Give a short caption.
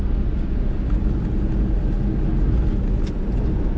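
Steady low road rumble of a car driving, engine and tyre noise without a break.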